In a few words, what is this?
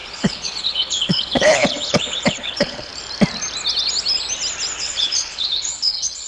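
cough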